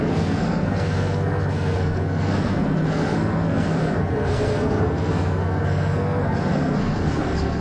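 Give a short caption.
Volvo B7RLE single-deck bus's diesel engine pulling under way, heard from inside the passenger saloon: a steady low drone with a faint whine that rises and falls, the drone easing off briefly a few times.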